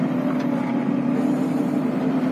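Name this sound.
hydraulic breaker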